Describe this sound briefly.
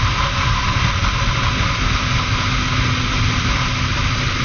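Honda CBR250R's single-cylinder engine running at a steady freeway cruise, mixed with wind rushing past, heard from the rider's seat. The sound holds even, with no revving or gear changes.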